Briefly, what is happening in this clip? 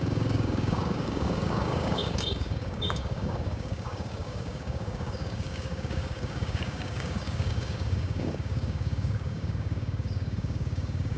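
A small motorcycle engine running.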